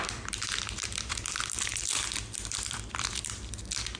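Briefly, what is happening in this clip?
Plastic snack packaging crinkling: a large snack bag and the small plastic wrappers of chocolate-covered candies being handled and opened.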